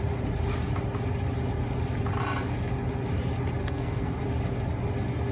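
Steady low machine hum of the room, with faint ticks of a boiled balut egg's shell being handled and a brief soft sip about two seconds in as the egg is raised to the mouth.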